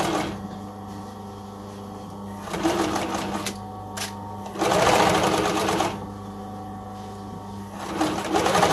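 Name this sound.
sewing machine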